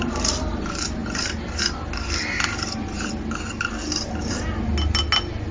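A spoon scraping sugar out of a small ceramic bowl into a bowl of flour, in quick repeated scrapes. A sharp clink comes near the end.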